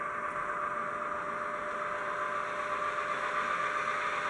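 Model railway train running on the layout: a steady hum of the locomotive's small electric motor with the wheels rolling on the track, even throughout.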